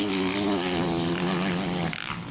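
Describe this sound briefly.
Motocross bike engine revving hard and easing off over and over, its pitch climbing and falling with each burst of throttle.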